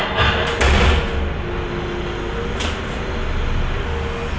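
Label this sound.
thump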